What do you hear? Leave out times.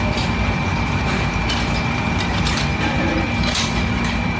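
Outdoor air-conditioner condenser running with a steady hum from its fan and compressor, over a low rumble.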